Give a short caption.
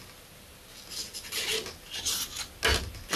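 Mostly near silence, broken by a few short taps and clicks: a felt-tip marker dabbing dots onto a sheet of paper held over the brass exhaust pipe ends, with light paper handling.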